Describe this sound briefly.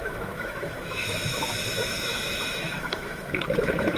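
Scuba diver's regulator breathing and exhaust bubbles, heard underwater, coming in repeated bursts over steady water noise.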